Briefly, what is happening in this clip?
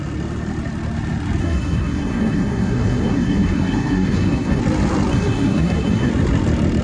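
Motorcycle engine running while riding along a rough road, its note rising and falling with the throttle.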